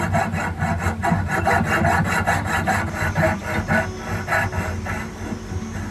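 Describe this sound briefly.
Fine-toothed fret saw blade cutting a slot into the tip of a steel screwdriver blank, in rapid back-and-forth strokes.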